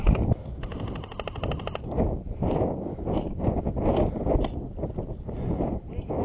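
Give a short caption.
Systema PTW electric airsoft rifle firing short full-auto bursts.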